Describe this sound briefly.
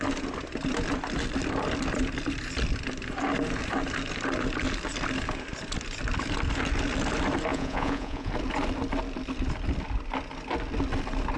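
Orbea Occam TR mountain bike rolling down a rocky dirt trail: tyres crunching over dirt and stones, with frequent rattles and knocks as the bike goes over roots and rocks.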